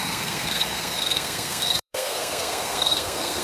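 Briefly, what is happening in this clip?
Forest ambience.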